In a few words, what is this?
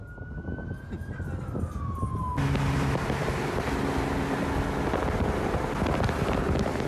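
police siren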